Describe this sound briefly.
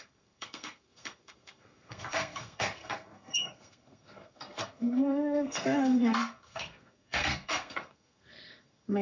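Clicks and knocks from a Stampin' Up! mini cut-and-emboss machine as a die sandwich is pushed in and the hand crank is worked.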